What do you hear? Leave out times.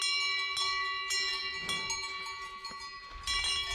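Cowbells on grazing cattle clanking and ringing, an irregular, overlapping jangle of bells at several different pitches.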